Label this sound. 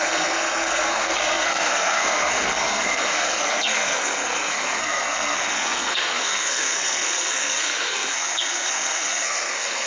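ambience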